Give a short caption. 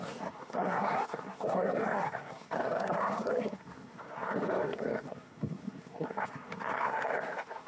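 Two dogs play-fighting, a large dog and a younger one.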